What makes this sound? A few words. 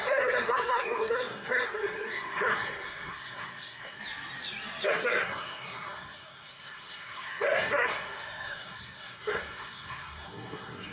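dog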